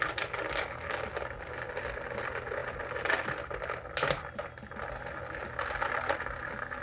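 Bar spoon stirring ice in a rocks glass: a continuous rattling clink of ice against glass, with a few sharper clinks about three and four seconds in.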